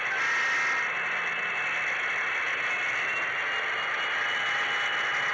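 Steady whirring hiss of a model train running along its rails, heard from a camera riding on the train, with a faint high whine coming in about halfway through.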